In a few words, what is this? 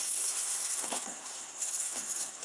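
rubbing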